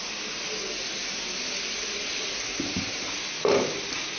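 Masala with ginger and garlic sizzling steadily in oil in a karai, with a loud sharp knock about three and a half seconds in.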